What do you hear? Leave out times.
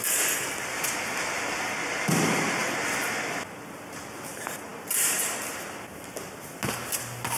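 Parkour runner's feet landing and pushing off wooden jump boxes, floor pads and mini trampolines: an irregular run of thuds and slaps, each with a short echo.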